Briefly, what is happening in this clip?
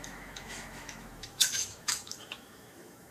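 Metal hand tools, a screwdriver and pliers, clicking and scraping against the valve guides of an International DT466 cylinder head while prying off old valve stem seals that have gone hard.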